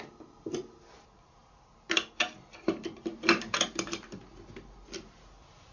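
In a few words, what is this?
marble run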